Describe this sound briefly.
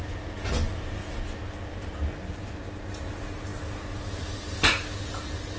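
Steady low hum of a standing railcar interior, with a handful of short knocks and clicks scattered over it.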